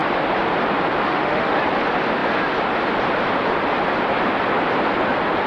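Steady rushing of a river's running water: an even noise that holds at one level, with no strokes or breaks.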